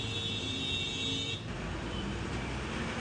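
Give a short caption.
Street traffic noise, steady throughout.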